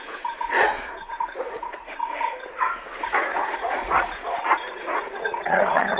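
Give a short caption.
Kangal shepherd dogs fighting: ragged dog vocalizations in quick, irregular bursts.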